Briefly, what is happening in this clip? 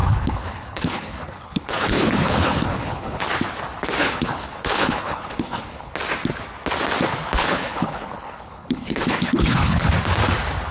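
Fireworks display.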